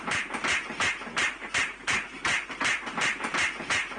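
A hand banging repeatedly on a wall: loud, sharp slaps in a steady rhythm of about three a second.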